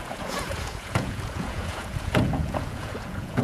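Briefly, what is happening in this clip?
Canoe paddles dipping and pulling through the water during a race, under steady wind rumble on the microphone, with a few sharp knocks of paddle against hull.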